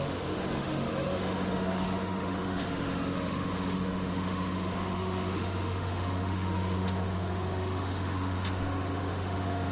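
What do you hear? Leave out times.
A small engine running steadily at one constant speed, with the scrape of a metal landscape rake through loose crushed-stone base.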